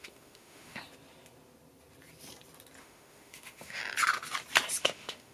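Glossy photobook pages being turned by hand: a brief paper rustle and crackle about four seconds in, followed by a few sharp ticks of the page edge.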